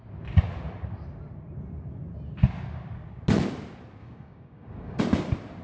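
Aerial fireworks shells bursting: several sharp booms, each trailing off in a rolling echo, ending with a quick run of three bangs near the end.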